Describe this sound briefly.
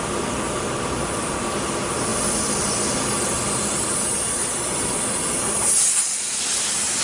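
CNC wood router running with a steady hum and whine.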